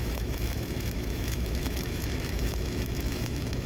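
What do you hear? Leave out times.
Stick-welding (SMAW) arc on an E7018 electrode burning steadily as a cover pass is run along a horizontal groove weld.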